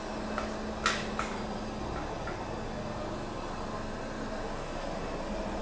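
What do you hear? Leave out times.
HiClean HC50B walk-behind floor scrubber-dryer running steadily as it is pushed along, its brush and suction motors giving a continuous hum with a faint high whine. One sharp knock comes late on.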